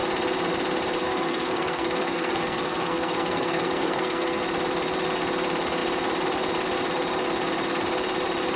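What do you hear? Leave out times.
Film projector running during the transfer of old silent game film: a steady mechanical clatter with a constant hum underneath.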